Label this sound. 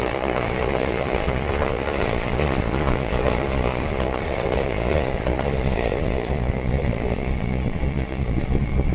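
train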